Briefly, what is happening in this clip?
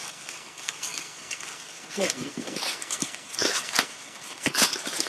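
Indistinct voices with rustling and scattered short clicks.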